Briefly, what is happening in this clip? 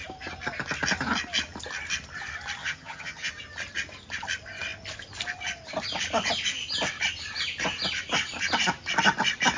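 Mallard ducks quacking while they dabble and splash in shallow duckweed-covered water, with a quick, continuous ticking from their bills working the surface.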